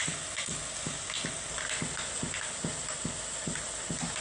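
Dried turkey berries, dals and whole spices frying in hot sesame oil in a wok: the oil crackles with quick, irregular pops, several a second, over a faint sizzle.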